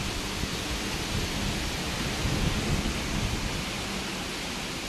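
Heavy typhoon rain with gusting wind, a steady hiss under a low rumble that swells from about a second in and eases off shortly before the end.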